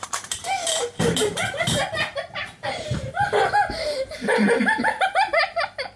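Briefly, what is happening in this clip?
A boy laughing helplessly after spitting out a mouthful of drink.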